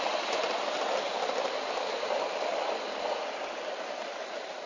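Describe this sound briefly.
Coal-fired live steam Gauge 3 model of a Southern Railway S15 4-6-0 hauling a rake of coaches along a garden track.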